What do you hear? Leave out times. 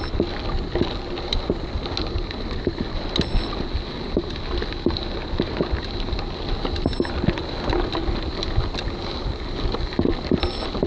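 Mountain bike rolling over a rough gravel dirt road.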